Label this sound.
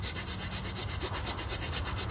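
hand saw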